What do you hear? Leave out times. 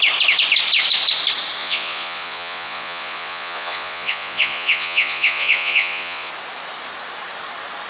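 A pair of rufous horneros singing a duet.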